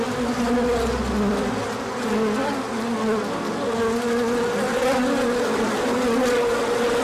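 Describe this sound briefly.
Many honey bees buzzing in flight close to the microphone: a continuous drone whose pitch wavers slightly as the bees move about.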